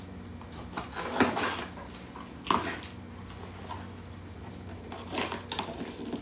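Utility knife slitting packing tape on a cardboard box, then the box flaps being pulled open: a few irregular scrapes and rustles over a steady low hum.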